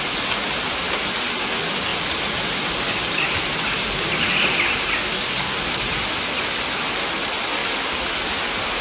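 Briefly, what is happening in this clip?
Steady rush of a waterfall.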